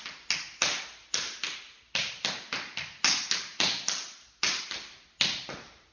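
Tap shoes striking a wooden floor in a tap-dance time step: sharp, rhythmic taps, about four a second in uneven groups.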